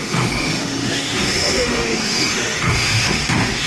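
Radio-controlled stock cars racing on a carpet track: small electric motors whining up and down, with sharp knocks of cars hitting each other or the barrier about a third of a second in and twice near the end.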